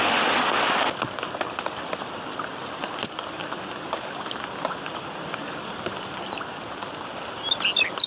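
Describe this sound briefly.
Rain falling on a lake's surface in a steady patter-hiss.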